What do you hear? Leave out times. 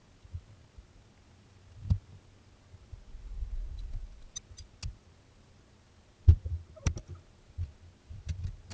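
Scattered knocks, clicks and thumps of a Jeep Cherokee XJ's front seat being worked loose and lifted out, its rotted mounting bracket left unbolted, between stretches of low rumbling handling noise. A few sharp knocks stand out.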